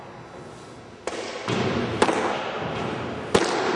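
Sharp, echoing pops of a thrown baseball smacking into a catcher's mitt in a gym, twice, a little over a second apart, after a rise in echoing gym noise about a second in.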